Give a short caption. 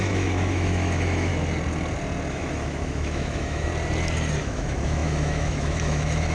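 Dirt bike engine running under way as it is ridden over a dirt track.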